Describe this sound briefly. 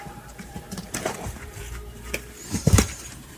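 English springer spaniel puppies giving faint, thin whimpers and squeaks, mixed with soft knocks and scuffling as they clamber about the box.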